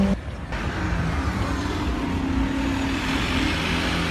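A loud, steady car engine note cuts off abruptly a moment in. Then a Porsche 918 Spyder moves off slowly with a low, steady engine sound over street traffic noise.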